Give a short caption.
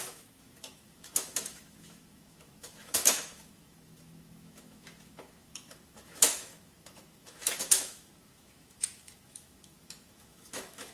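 Irregular sharp clicks and clacks of plastic and metal printer parts being handled and worked loose during disassembly of an inkjet printer's carriage and rail assembly.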